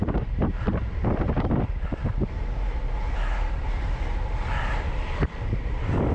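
Heavy wind buffeting a GoPro Hero 11's microphone on a fast bicycle descent: a loud, gusty rumble that flutters unevenly.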